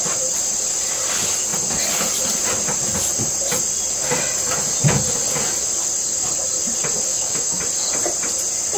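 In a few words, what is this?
insects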